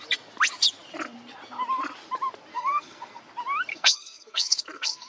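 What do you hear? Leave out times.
Baby macaque crying: repeated short rising coos.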